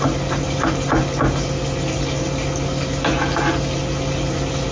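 Kitchen knife chopping garlic on a cutting board: five quick light chops in the first second and a half, then a few softer taps about three seconds in, over a steady low hum.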